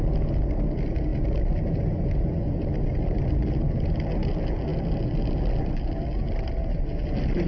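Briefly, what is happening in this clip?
Steady engine and road noise from a car driving, heard from inside the cabin, with a low hum that stays even throughout.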